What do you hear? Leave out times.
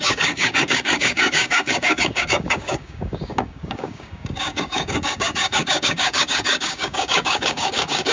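Flat metal hand file rasping back and forth over the cut edges of a bamboo tube in quick, repeated strokes, with a few short pauses, smoothing the edges to a finish.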